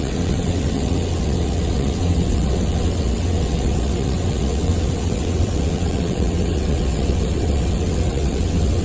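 Steady low mechanical hum with a rumbling noise, unchanging throughout, with no bird calls.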